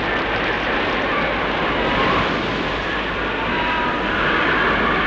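Steady rushing noise of wind and rain.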